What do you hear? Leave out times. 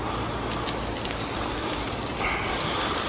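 Breath blown into a smouldering dry-grass tinder nest lit from a char-cloth ember, with scattered faint crackles and the rustle of the dry grass as it is handled.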